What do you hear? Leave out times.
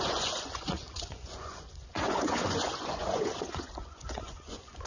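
Ice on a cattle water trough being smashed with a long-handled tool.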